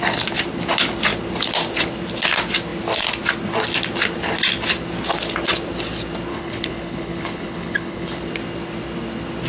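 Green glitter slime, clear slime mixed with eyeshadow, pressed and squeezed by hand, giving a quick series of sharp crackles and pops as trapped air bubbles burst. The crackling dies away after about six seconds, leaving a few soft clicks.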